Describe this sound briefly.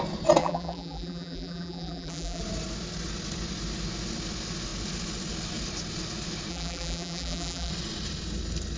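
A spoon stirs chopped vegetables and spices in a stainless steel bowl, with a few sharp metal clinks.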